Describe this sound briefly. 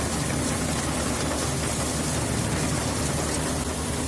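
GAM World Star combine harvester's diesel engine running steadily as it cuts and threshes standing rice: an even low drone with machinery noise over it.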